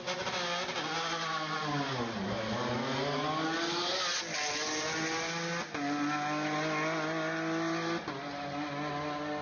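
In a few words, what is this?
race car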